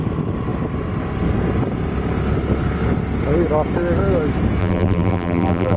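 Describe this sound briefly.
Motor scooter engine running steadily while riding, with wind buffeting the phone's microphone.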